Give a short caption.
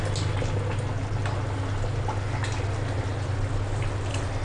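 Thick pea-and-potato curry simmering in a steel kadhai, with bubbles popping and plopping here and there over a steady low hum.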